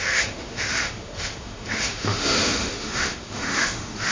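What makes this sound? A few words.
safety razor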